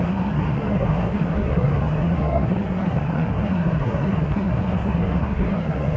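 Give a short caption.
Go-kart engine running steadily at close range: a loud, even low drone with a noisy haze above it and no clear revving.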